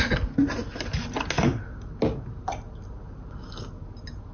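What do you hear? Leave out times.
Ceramic mug picked up off a stone countertop and warm water sipped and swallowed.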